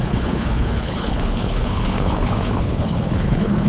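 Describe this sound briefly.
City road traffic heard from among moving vehicles: cars and motorcycles running close by under a heavy low rumble.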